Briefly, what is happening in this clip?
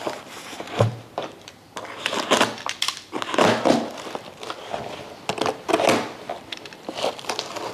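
A flat cardboard shipping box being opened by hand: packing tape peeled and the cardboard lid pulled up, giving irregular crinkles, scrapes and small clicks.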